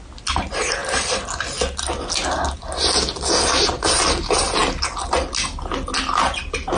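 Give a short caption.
Close-miked chewing and crunching of papaya salad with seafood and raw greens, heard as a dense run of short crisp crunches and wet mouth clicks.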